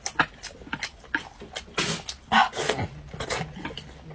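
A person slurping and chewing noodles at close range, with wet mouth clicks and smacks and short noisy slurps; the loudest slurp comes about two and a half seconds in.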